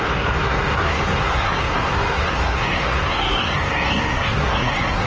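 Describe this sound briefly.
Outdoor background noise.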